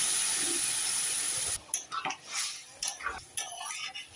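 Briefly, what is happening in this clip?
Spiced potatoes sizzling in hot oil in a kadai.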